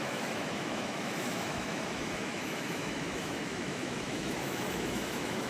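Flowing river water: a steady, even rush.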